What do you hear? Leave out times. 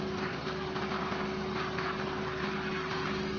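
Robinson R44 helicopter running on the ground with its main rotor turning: a steady engine and rotor drone.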